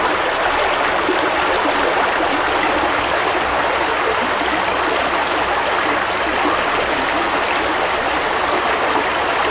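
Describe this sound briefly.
Shallow mountain stream running over stones: a steady rush of water.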